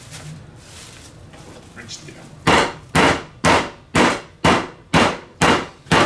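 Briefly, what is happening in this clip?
Metal meat pounder beating a chicken breast flat through plastic wrap on a cutting board.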